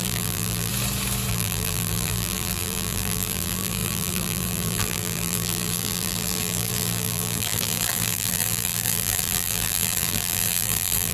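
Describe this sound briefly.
Shrimp, ground pork and sliced onion sizzling in a frying pan while a spatula stirs and scrapes, over a steady low hum.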